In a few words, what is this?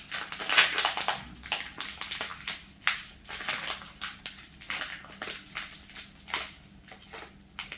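candy wrapper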